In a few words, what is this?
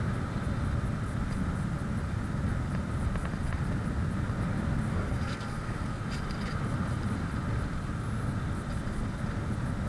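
bicycle descent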